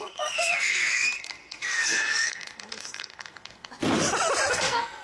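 Fireworks going off: a high whistle falling in pitch, then a second whistle, with a scatter of small crackles. A sudden loud burst comes about four seconds in and fades over a second, and another starts right at the end.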